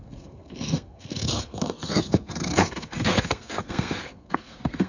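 Footsteps crunching in snow: a string of irregular crunches.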